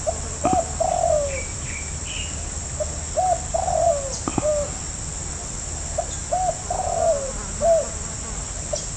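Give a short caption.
Spotted dove cooing.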